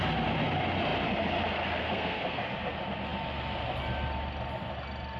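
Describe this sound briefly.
EMD GR12 diesel-electric locomotive sounding its horn in two blasts as it nears the level crossing.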